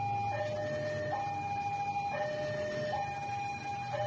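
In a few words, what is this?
siren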